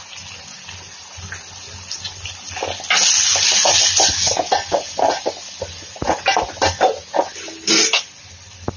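A ladle stirring frying onions, chillies and tomato in a metal pot: scrapes and knocks against the pot with a light sizzle. They start about two and a half seconds in, and the loudest knock comes near the end.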